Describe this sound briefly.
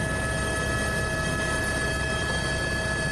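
Eurocopter AS350 B3 helicopter heard from inside the cockpit: its single Turbomeca Arriel 2 turboshaft and drivetrain running steadily, several high whining tones over a dense low rumble.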